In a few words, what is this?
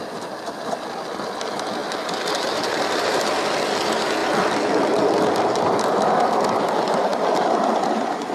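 model train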